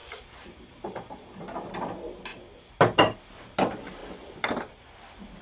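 Several sharp knocks and clunks of wood and metal parts being handled at a wood lathe that is not running, the two loudest close together about halfway through.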